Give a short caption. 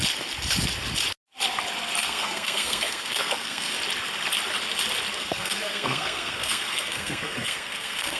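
Steady rush of a shallow creek running over rock.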